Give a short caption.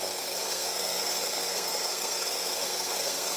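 Steady whirr and hiss of a film projector's motor and mechanism running, unchanged throughout, as a silent home movie is played back.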